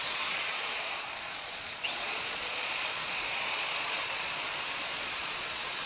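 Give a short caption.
DeWalt angle grinder with a flap disc grinding down spot welds on a metal frame: a steady, loud hiss of abrasive on metal, the motor's pitch sagging and recovering as the disc is pressed on and eased off.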